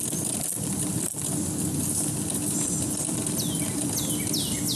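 Steady low rumble of a motor vehicle. Near the end, a bird repeats a short falling whistle several times a second.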